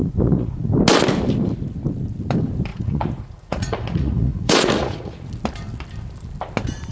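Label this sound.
rifle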